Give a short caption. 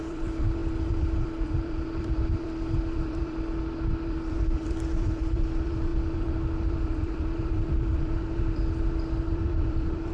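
Electric trolling motor running with a steady, unchanging hum, over a low rumble and a few faint clicks.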